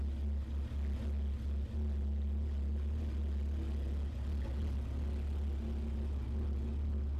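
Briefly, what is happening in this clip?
Porsche 911 Carrera S (991) flat-six idling steadily through a freshly installed Sharkwerks race exhaust, shortly after a cold start, with a loud, deep, even drone.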